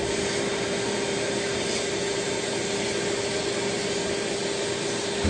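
Abrasive blast cabinet in use: a steady hiss of compressed air and blasting media stripping rust from a brake part, with a steady hum underneath. It swells briefly near the end, then cuts off.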